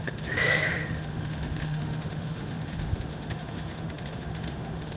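Bath bomb fizzing in a glass pitcher of water, a faint, steady crackle of tiny bubbles popping in the overflowing foam, with a brief soft hiss about a second in.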